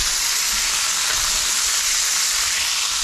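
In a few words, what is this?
frying chicken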